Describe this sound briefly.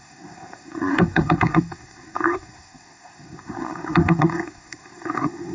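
Underwater sounds picked up through a camera's waterproof housing: muffled knocks and thuds.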